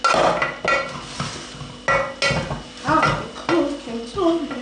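Wooden spoon knocking and scraping inside a stainless-steel cooking pot of cooked greens, with about seven sharp knocks at uneven intervals.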